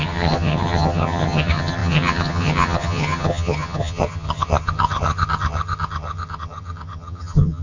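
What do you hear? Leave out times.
Close-miked ASMR mouth sounds made with a finger at the lips.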